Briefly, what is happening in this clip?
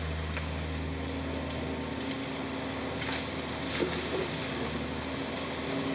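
Yanmar ViO55 mini excavator's diesel engine running steadily as it digs.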